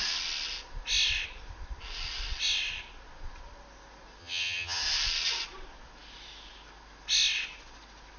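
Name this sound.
starling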